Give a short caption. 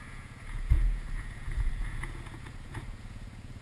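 Off-road dirt bike engines.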